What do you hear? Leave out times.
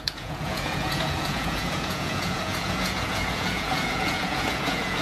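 Mould King Orient Express clamp-brick model steam locomotive and coaches running on plastic track.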